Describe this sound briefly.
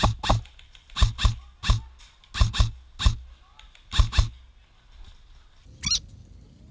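Airsoft gunfire.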